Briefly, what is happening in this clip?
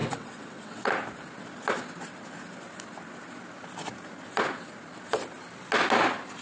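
Kitchen knife chopping a bar of chocolate on a wooden cutting board.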